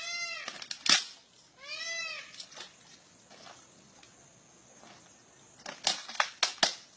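A crocodile's jaws crunching its prey: a sharp crack about a second in, then four quick cracks near the end. Early on, two high, drawn-out cries with an arched rise and fall are also heard.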